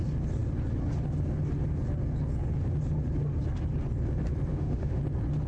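Interior noise of a Class 221 Super Voyager diesel-electric train under way: the underfloor Cummins diesel engine's steady low drone over the rumble of wheels on rail.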